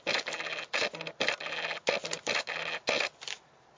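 A rolled-up newspaper being unrolled and opened out by hand: a quick run of crackling paper rustles that stops about half a second before the end.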